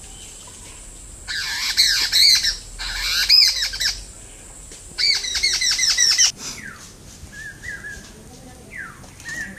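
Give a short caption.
Birds calling in the trees.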